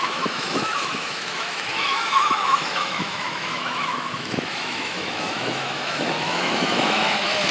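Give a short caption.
Mini competition car driven hard through a cone slalom.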